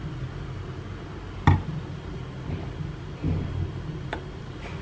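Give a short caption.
Wooden spoon stirring mustard dressing in a small glass bowl: wet mixing with scattered clicks and knocks of the spoon against the glass.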